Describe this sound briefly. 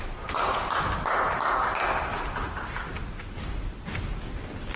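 Table tennis ball struck back and forth between bats and the table, a run of quick sharp clicks.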